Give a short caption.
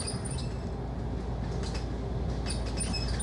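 Scania K310UD double-decker bus heard from inside while driving along, with a steady engine and road rumble and light clinking rattles from the bus's fittings throughout.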